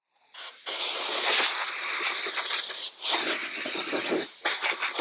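Compressed-air blow gun blasting grit and chips out of freshly tapped bolt holes in a cast-iron flywheel: a short puff, then three longer bursts of hiss that start and stop sharply.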